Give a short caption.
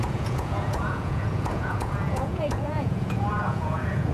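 Cleaver chopping through crisp-skinned roast pork onto a wooden chopping block.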